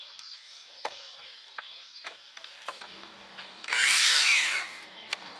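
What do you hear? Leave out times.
Dry branches being handled, with sharp clicks of twigs knocking and snapping.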